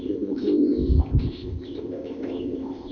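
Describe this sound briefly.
A group of racing pigeons cooing steadily, many coos overlapping, over a patter of small clicks from beaks pecking grain off concrete.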